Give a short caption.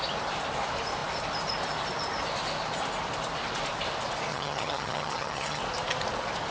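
Dogue de Bordeaux (French mastiff) sniffing about, over a steady background hiss.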